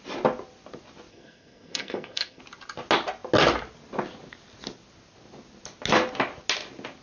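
Scattered light clicks and knocks of hand tools worked and set down on a wooden tabletop while the outer sheathing of a power cable is cut back with a utility knife. The loudest knock comes about three and a half seconds in, with another small cluster near the end.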